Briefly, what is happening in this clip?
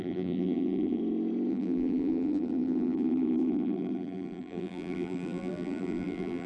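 Heng Long radio-controlled Sherman tank driving and turning.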